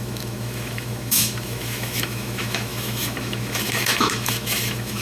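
Fox squirrel feeding at a seed cake held in a wire cage feeder: scattered small crunches and clicks, one sharp click about one and a half seconds in, and a cluster of louder clicks about four seconds in.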